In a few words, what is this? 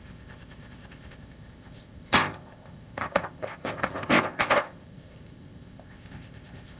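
crayon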